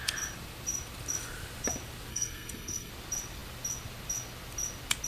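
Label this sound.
cricket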